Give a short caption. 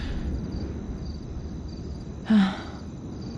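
Crickets chirping steadily in the background.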